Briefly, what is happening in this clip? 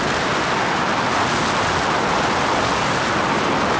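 Freight train passing at close range, its wagon wheels clattering and clicking over the rail joints.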